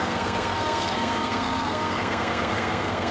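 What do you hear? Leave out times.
Heavy off-road trial trucks' diesel engines running and revving hard as they churn through mud, their pitch rising and falling.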